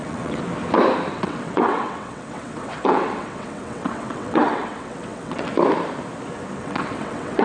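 Tennis rackets striking the ball and the ball bouncing on court: a serve about a second in, then a rally, about seven sharp echoing pops spaced roughly a second apart.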